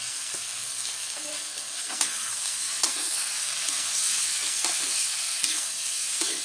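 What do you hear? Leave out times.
Pork belly pieces sizzling as they fry in an aluminium wok, with a metal spatula scraping and clicking against the pan now and then.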